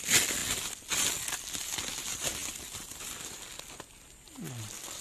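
Plastic sack rustling and crinkling as it is handled and pulled open, most busily in the first second.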